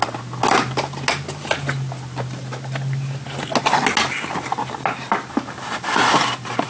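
A cardboard box and its packaging being opened and handled by hand: scattered taps, snaps and rustles, the sharpest click about half a second in.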